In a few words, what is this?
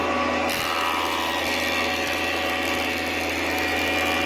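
wood planer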